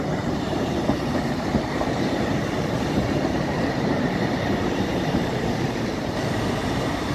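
Class 153 and Class 150 diesel multiple units passing slowly. Their underfloor diesel engines run steadily, and the wheels rumble and knock over the rails and pointwork.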